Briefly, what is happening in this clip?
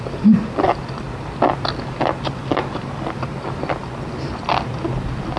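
Close-up eating sounds: a person chewing mouthfuls of noodle soup, with irregular sharp clicks and smacks throughout.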